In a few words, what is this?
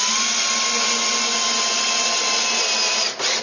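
drill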